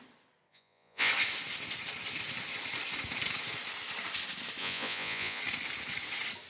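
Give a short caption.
Compressed-air blow gun blasting chips off a freshly machined part: two long hisses.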